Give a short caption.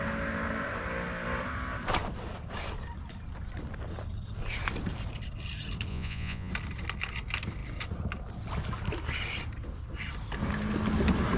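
A fish being fought on a spinning rod from a kayak.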